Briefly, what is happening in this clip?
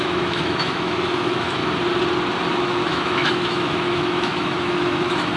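John Deere 4066R compact tractor's diesel engine running steadily under load while it drives a PTO-driven Rhino rototiller through the soil.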